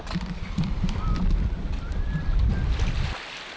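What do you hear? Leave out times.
Wind buffeting the microphone over water rushing along the hull of a sailing yacht under way.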